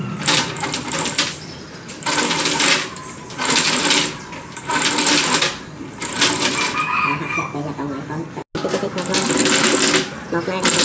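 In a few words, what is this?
crankshaft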